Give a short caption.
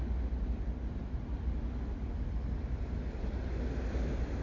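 Wind buffeting the microphone in a steady low rumble over the wash of sea waves against a rocky shore.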